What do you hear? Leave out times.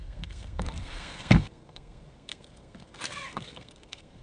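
Rustling and handling of hot-tent fabric and straps, with footsteps in light snow and a few knocks.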